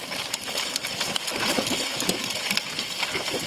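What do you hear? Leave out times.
Mountain bike rattling over rocky dirt singletrack: a continuous dense clatter of the bike and the camera shaking on the rough ground, with tyres crunching over dirt and stones.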